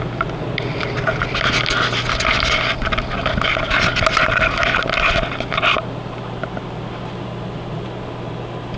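Handling noise from a webcam being picked up and turned by hand: rubbing, scraping and knocks for about six seconds, the loudest near the middle. Then they stop, leaving only a steady low hum.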